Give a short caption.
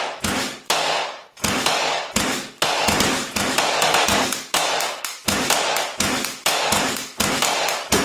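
Bass guitar solo of sharp slapped and plucked notes, each dying away quickly.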